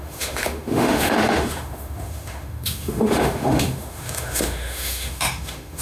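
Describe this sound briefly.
Someone eating rice and fried fish by hand: chewing and mouth sounds, with scattered light clicks and scrapes as fingers gather food in a stone mortar.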